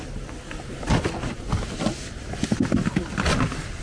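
Ride in a sled towed behind a snowmobile: snow spray pattering against the clear plastic windshield, with irregular knocks and bumps. The strongest knock comes about a second in, and a quick cluster follows near three seconds.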